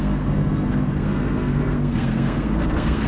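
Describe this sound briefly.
Sea-Doo Fish Pro jet ski's three-cylinder Rotax engine running at low speed as the craft moves across open sea, with water splashing against the hull and wind on the microphone.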